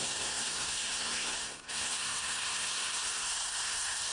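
Electric ratchet spinning out an air-conditioning compressor mounting bolt. It runs steadily, stops briefly just under two seconds in, then runs again.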